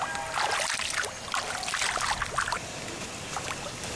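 Feet wading through shallow floodwater, with a run of irregular splashes and sloshes over the first few seconds, then quieter.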